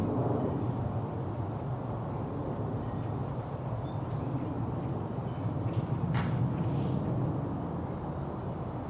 Milburn Ln, Austin, TX, USA - Mansell Bridge
Recording facing the east. A quiet afternoon that still has a lot of activity in the distance. Some birds, the nearby bridge, and some arriving aircraft.